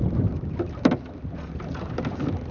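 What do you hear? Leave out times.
A few sharp knocks and rattles as a round mesh crab pot is handled against the side of a small boat, over a steady wash of wind and water noise.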